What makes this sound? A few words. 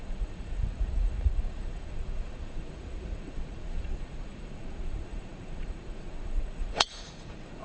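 golf swing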